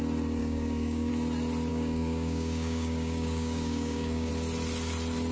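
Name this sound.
boat engine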